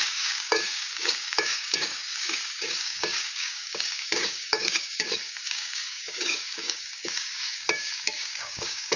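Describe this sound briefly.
Snail pieces frying with spices in a steel kadai, a steady sizzle.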